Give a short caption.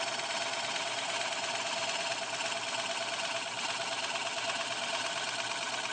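Wood lathe running while a bowl gouge cuts the outside of a spinning wooden bowl, a steady rushing hiss of the cut over the motor's hum.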